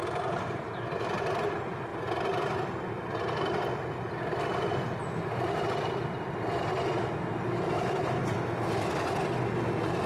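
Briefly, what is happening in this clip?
Diesel locomotive approaching at low speed hauling coaches.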